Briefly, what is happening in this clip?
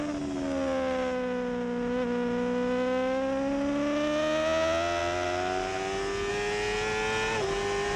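2017 Yamaha YZF-R6 inline-four engine at racing revs, recorded from the bike's onboard camera. Its pitch climbs and drops suddenly at each upshift several times.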